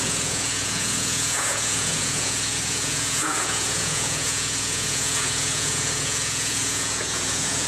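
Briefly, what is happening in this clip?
Carpet-cleaning extraction wand sucking air and water out of the carpet as it is stroked back and forth. A steady loud hiss sits over the constant hum of the extraction machine's motor.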